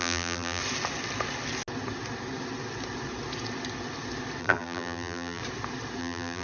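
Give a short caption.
Diced onions frying in olive oil and butter in a stainless steel pot, stirred with a wooden spoon that knocks against the pot now and then, over a steady low hum.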